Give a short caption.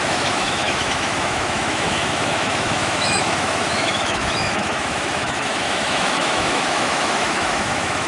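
Ocean surf breaking and washing steadily, with short high calls of gulls scattered throughout.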